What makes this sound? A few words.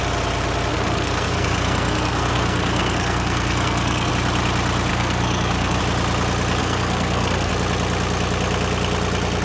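tractor engine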